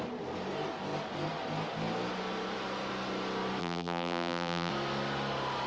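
A small car's engine revving as the car pulls away, its pitch rising and falling for the first couple of seconds, then running steadily.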